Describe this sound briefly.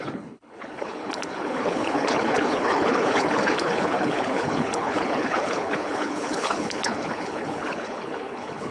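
Steady harbour noise with the low running of a small motorboat's engine, with a few sharp clicks.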